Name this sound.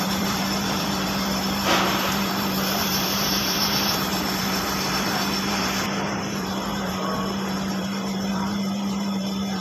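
ship engine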